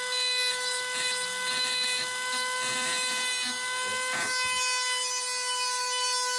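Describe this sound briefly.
Rotary tool with a small cutoff disc running at a steady high whine, grinding against a solid ceramic GPS patch antenna.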